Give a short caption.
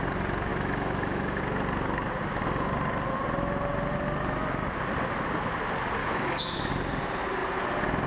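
Go-kart engine running at speed, heard from on board.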